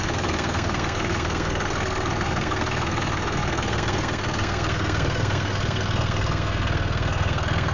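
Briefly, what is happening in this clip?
The John Deere 5405 tractor's three-cylinder, 2900 cc turbocharged diesel engine idling steadily. It is running normally, with no unusual noise.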